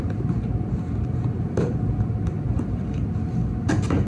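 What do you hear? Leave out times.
Handling noise as a box of CDs is opened: a few sharp clicks and knocks.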